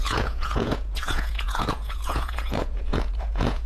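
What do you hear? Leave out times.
Chunks of ice being bitten and chewed close to the microphone: a dense, irregular run of crisp crunches and cracks that keeps going throughout.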